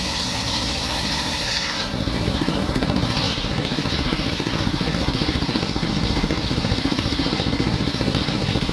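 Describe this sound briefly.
Belt-driven circular saw bench powered by a stationary engine, running steadily while its large blade rips a coconut log lengthwise into beams.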